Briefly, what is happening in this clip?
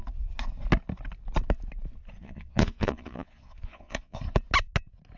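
Rapid, irregular sharp knocks and slaps on concrete, from a landed golden trevally flapping on the seawall, mixed with knocks of the camera being handled and set down.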